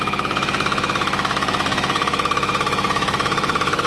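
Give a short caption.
VST 95 DI Ignito power tiller's single-cylinder direct-injection diesel engine running steadily under load while tilling, with a fast, even clatter and a steady high whine.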